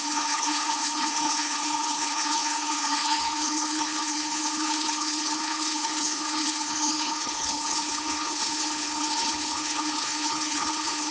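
Small electric motor driving a 3D-printed plastic two-speed gearbox, running with a steady whine and whir of plastic gears. There is a faint click about seven and a half seconds in, and the sound cuts off suddenly near the end.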